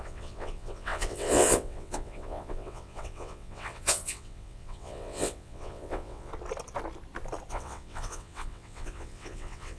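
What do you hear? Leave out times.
Close-up eating of spicy tteokbokki with thick Chinese glass noodles.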